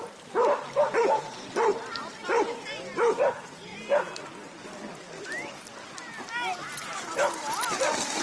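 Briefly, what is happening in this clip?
A dog barking.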